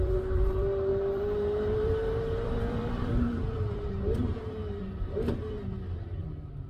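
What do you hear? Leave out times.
McLaren 765LT's twin-turbo 4.0-litre V8 driven hard on track.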